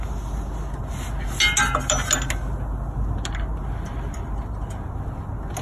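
A cluster of sharp metallic clinks with a short ring, about a second and a half to two and a half seconds in, then a few single light clicks, over a low steady hum.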